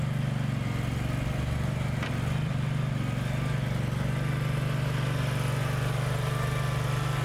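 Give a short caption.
Small engine of a stand-on mini skid steer running steadily while the machine drives and turns on its rubber tracks.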